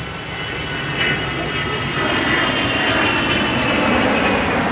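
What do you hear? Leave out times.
Avro Vulcan jet bomber passing overhead: a deep jet rumble with a high whine slowly falling in pitch, growing steadily louder as it comes closer.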